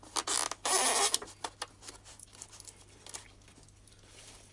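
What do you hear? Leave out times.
Thin clear plastic clamshell takeout container being handled and pried open.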